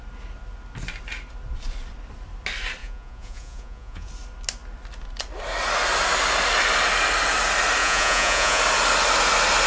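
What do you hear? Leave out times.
Heat gun blowing hot air onto the front of a phone to separate the digitizer from the frame.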